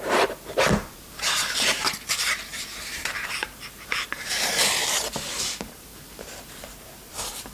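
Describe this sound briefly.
An orange paperboard gift box being opened and handled: cardboard scraping and rubbing as the lid slides off.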